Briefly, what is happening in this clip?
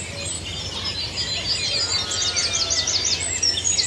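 A countryside bird chorus: many birds chirping and singing at once, with repeated rapid trills, over a steady low rumble.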